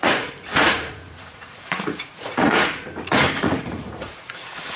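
About five sharp metallic clanks and knocks spread over four seconds, the loudest a quarter second in and near three seconds: metal parts and tools being handled and set down on a workbench.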